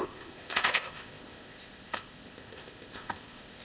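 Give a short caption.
Sporadic small metallic clicks and taps of a whip-finisher tool being worked around the hook at the fly's head.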